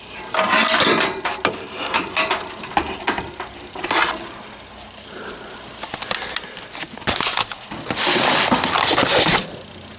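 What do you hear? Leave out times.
Handling noise around the metal cabinet of a window air conditioner: scattered clicks, knocks and light rattles.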